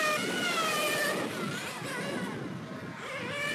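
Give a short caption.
Small engine of an engine-powered RC car running at high revs, its high-pitched whine rising and falling as the car accelerates down the straights and lifts off for the corners. Strong wind rumbles on the microphone underneath.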